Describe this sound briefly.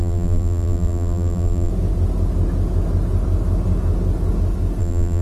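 Go-kart engines running on the track, a loud steady low rumble with a fluttering texture.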